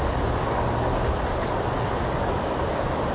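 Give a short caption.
Steady rushing of water pouring over a river spillway.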